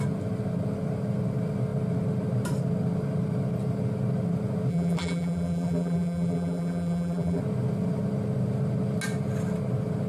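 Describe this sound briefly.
Steady electrical hum of an induction hob heating a pot of soup, with about eight light clinks of a metal ladle or spoon tapping a stainless steel bowl as skimmed scum is knocked off it.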